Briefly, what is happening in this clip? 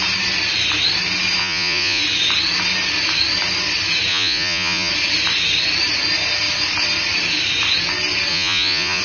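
Small toy RC helicopter with coaxial rotors flying, its tiny electric motors giving a high whine that wavers up and down over and over.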